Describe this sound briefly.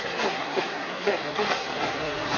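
Garib Rath express coaches rolling past at close range, their wheels clicking steadily over the rail joints over a continuous rumble.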